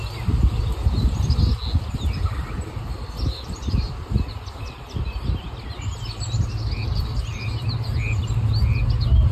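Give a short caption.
Small birds chirping in the trees.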